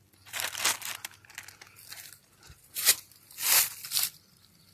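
Rustling and crunching in dry leaf litter and forest undergrowth, as from steps through the woodland floor: several short, irregular bursts, fairly faint.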